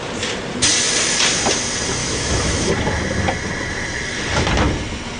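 Sudden loud hiss of compressed air let out by a JR East 201-series electric train's pneumatic equipment at a station stop, starting about a second in, with a sharp knock half a second later. After about two seconds the hiss drops to a softer steady hiss that fades out.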